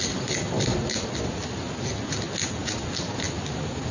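Fingertips and long nails scratching and rubbing through short hair on the scalp: an irregular series of short, crisp crackles.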